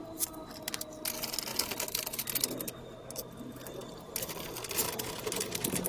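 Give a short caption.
Steel lug nuts clicking and clinking as a wheel is hung on the hub and the nuts are threaded on by hand, with scattered sharp knocks.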